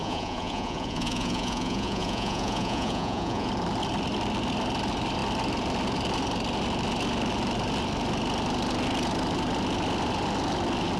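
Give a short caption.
SnowDog tracked snow machine's small engine running steadily while the machine travels along a snow-packed road.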